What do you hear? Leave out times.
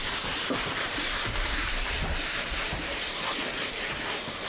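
A cloth rubbing back and forth across a worktop, a continuous scratchy wiping as the surface is cleaned down with acetone ahead of a resin pour.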